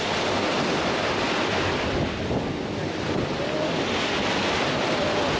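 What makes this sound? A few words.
ocean waves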